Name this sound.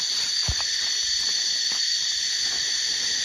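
insects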